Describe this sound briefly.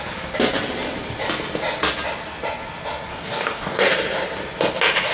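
A plastic cone collar being handled and fitted on a small dog.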